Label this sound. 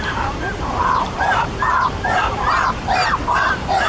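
duck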